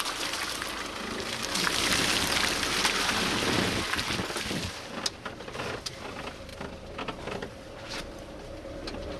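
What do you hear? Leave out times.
A car driving slowly over a bumpy dirt forest track: the engine running low under light throttle.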